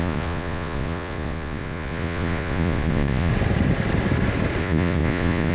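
Wind noise buffeting a helmet-mounted microphone at riding speed, with the Suzuki Intruder VL1500LC's V-twin engine running underneath.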